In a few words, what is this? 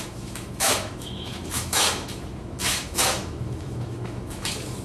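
knocks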